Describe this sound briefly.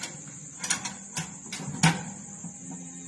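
Electric rotisserie oven running with a low hum and a steady high whine.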